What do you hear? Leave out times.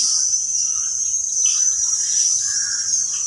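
Crickets trilling in a steady high-pitched drone.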